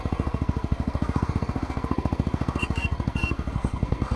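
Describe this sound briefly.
Single-cylinder Royal Enfield Classic motorcycle engine running at low revs with an even, rapid beat as the bike is ridden slowly through soft sand.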